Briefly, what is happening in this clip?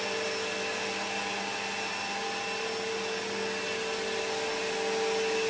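2005 Bissell Bagless (6579-1) upright vacuum cleaner running at a steady pitch while it is pushed over carpet: a motor hum and whine over a rushing hiss.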